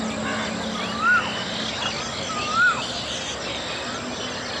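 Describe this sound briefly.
Wild birds calling at dawn, many small chirps over a steady background.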